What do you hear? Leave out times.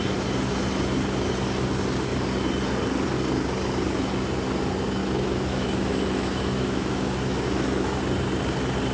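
Helicopter running at a steady pitch: a loud, constant drone with a fixed hum that neither rises nor falls.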